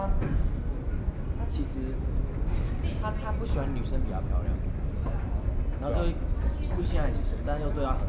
soundwalk in the Zhongxiao Fuxing Station, Sony PCM D50 + Soundman OKM II